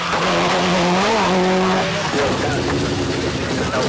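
Toyota Celica rally car's engine at speed on a tarmac stage. The note holds steady, rises briefly about a second in, then drops to a lower pitch just after two seconds, as the car passes or shifts gear.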